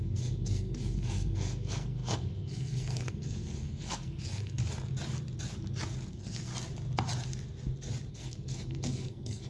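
A metal spoon stirring and scraping crumbly semolina mixture in a dish, with irregular clicks and taps of the spoon against the dish, several a second. The mixture has begun to dry and go crumbly.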